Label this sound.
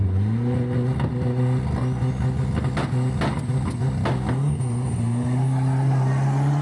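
car engine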